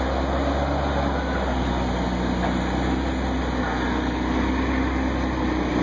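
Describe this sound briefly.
Heavy truck's engine running steadily under load as it slowly moves a wooden building on dollies.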